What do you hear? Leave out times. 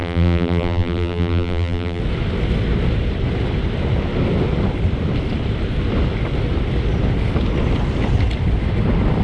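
Wind buffeting the microphone while moving along a road.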